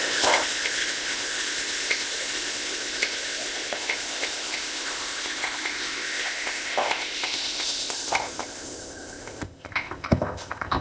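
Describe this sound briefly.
Cola fizzing in a glass just after being poured, a steady hiss of bubbles with small scattered pops.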